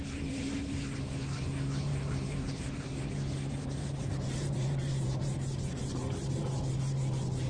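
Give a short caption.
Hand sanding with a sheet of 220-grit wet sandpaper rubbed back and forth over a painted graphic on a wetted wooden tabletop, distressing the lettering.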